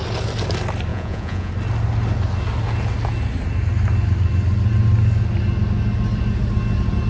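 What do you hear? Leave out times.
CSX diesel locomotives' air horn sounding in blasts.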